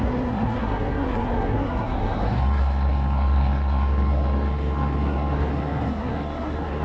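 Peterbilt 362 cabover semi truck rolling at highway speed. A low engine drone runs under tyre and road noise and grows louder about two and a half seconds in.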